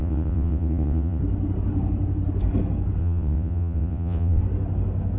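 A car driving at a steady speed: an even, low rumble of engine and tyres on the road.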